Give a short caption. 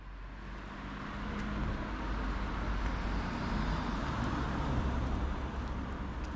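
Road traffic noise: a steady hum of passing cars with a low rumble.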